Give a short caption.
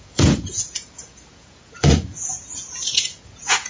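Tarot cards being drawn and laid down on a wooden table: three sharp taps.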